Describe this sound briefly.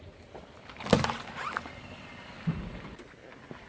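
A car tyre crushing objects on asphalt.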